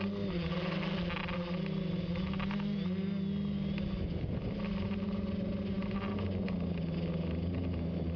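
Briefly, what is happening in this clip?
XAircraft X-650 V4 quadcopter's motors and propellers humming steadily in flight, heard from the camera mounted on the aircraft, the pitch wavering slightly.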